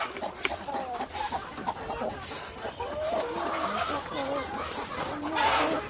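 A flock of chickens clucking, many short calls overlapping, busiest from about three seconds in to near the end.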